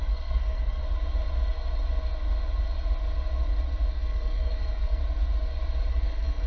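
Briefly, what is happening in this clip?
Off-road vehicle engine idling, a steady heavy low rumble with an even hum over it.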